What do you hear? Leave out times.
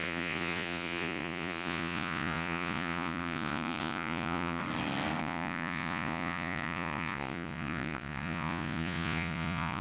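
A pack of motocross dirt bikes racing, many engines revving up and down over one another.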